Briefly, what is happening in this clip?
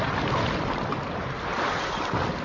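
Sea waves washing steadily against the shore rocks, with wind buffeting the microphone.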